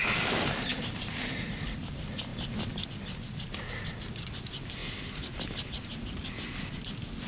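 A glass spice shaker clinks sharply once as it is picked up off the wooden board, then is shaken over a raw steak: a light, fast ticking patter of grains and the shaker's rattle. A brief louder rustle comes near the end.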